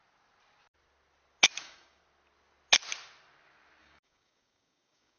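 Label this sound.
air rifle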